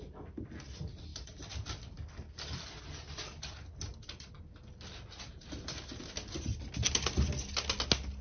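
Kittens at play: light, irregular scratching and clicking, with a run of rapid clicks about seven to eight seconds in.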